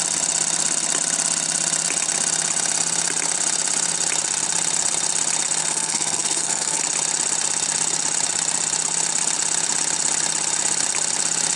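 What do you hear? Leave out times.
Electric drill spinning a homemade rotary engine prototype as its starter: a steady motor whine with the engine's rapid combustion pops and knocks running through it. The engine fires every turn or every other turn but does not run on its own, which the builder puts down to exploding gases leaking into the carburetor and past the bearings of poorly made parts.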